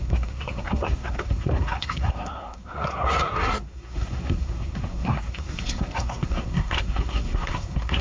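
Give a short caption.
Close-miked eating sounds: slurping spicy soup noodles and chewing, with many small clicks and taps of utensils.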